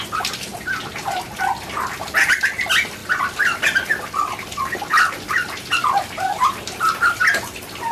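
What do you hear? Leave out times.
Grey butcherbird singing.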